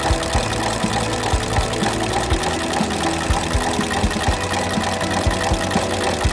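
FOXSEW FX-M350 moccasin ornamental stitching machine running, with a rapid, steady stitching chatter as it sews a shoe's upper to its sole.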